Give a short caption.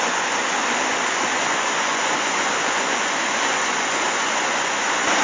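Waterfall on a mountain stream rushing steadily, falling water with no other sound.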